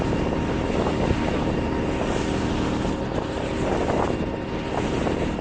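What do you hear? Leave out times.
Motorboat engine running steadily, with wind noise on the microphone.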